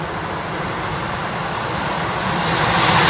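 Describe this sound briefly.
Tohoku Shinkansen bullet train passing at high speed just out of a tunnel.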